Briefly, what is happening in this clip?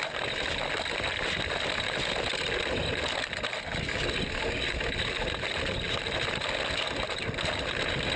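Mountain bike descending a rough dirt track, heard from a GoPro mounted on the frame: a steady loud rush of wind and tyre noise, with constant small rattles and knocks as the bike jolts over the surface.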